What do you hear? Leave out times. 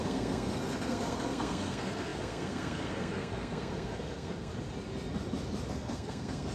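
Freight cars of a long mixed freight train rolling past steadily at about 30 mph, a continuous loud noise of wheels on rail.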